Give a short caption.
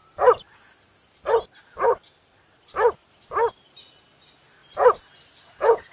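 Animal sounds.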